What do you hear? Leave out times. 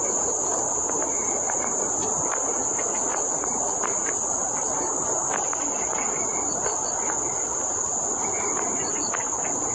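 Insects chirring in a steady high tone.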